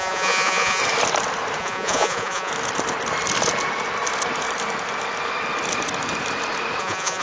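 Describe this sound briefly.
Xplorer Ambassador electric scooter ridden over pavement: its frame and handlebar rattle and click over the bumps.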